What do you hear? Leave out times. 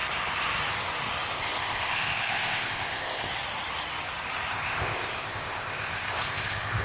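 Pickup truck engine revving under load, its pitch rising and falling, as it tows a stuck Ford Bronco out on a recovery strap.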